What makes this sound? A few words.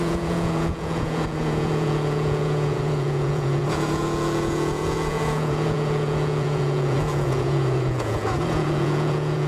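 motorcycle engine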